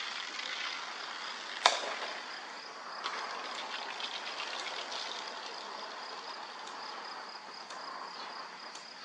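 Insects chirping in a steady, high-pitched pulsing trill over outdoor background hiss, with one sharp click about one and a half seconds in.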